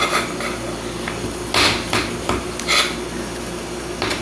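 Metal spoon scraping out the soft flesh of a thick aubergine slice, with a few sharp clicks of the spoon against the slice, the loudest about two seconds in.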